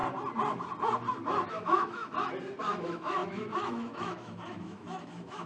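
Marquetry fret saw on a chevalet cutting through a veneer packet, with quick, even back-and-forth strokes, several a second.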